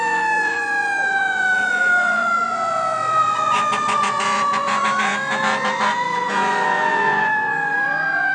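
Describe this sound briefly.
Sirens of a procession of antique fire engines passing, several wailing at once.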